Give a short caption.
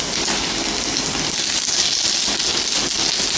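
Small squid-and-vegetable pancakes (ojingeo-jeon) sizzling in oil in a ceramic-coated frying pan.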